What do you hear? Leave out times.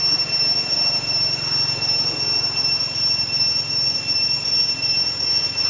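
Cicadas droning in a steady high-pitched chorus that holds one pitch and level without a break.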